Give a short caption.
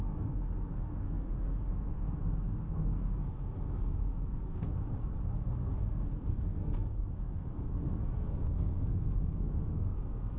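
Steady road and engine noise of a car driving at speed, a continuous low rumble from the tyres and engine.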